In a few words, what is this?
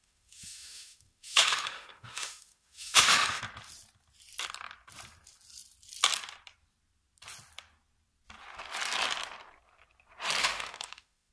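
beans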